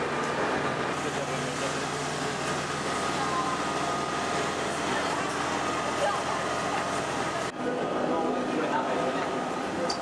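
Commuter train moving along an underground station platform: a steady rushing rumble of the carriages, broken by a brief sudden gap about three-quarters of the way through.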